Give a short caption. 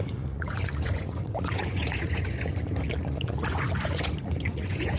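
Kayak paddle strokes in calm lake water.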